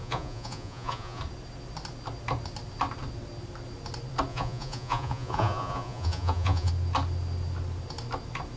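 Irregular clicks of a computer mouse and keyboard, used to select polygons one by one in a 3D modelling program. A low hum joins in for about two seconds past the middle.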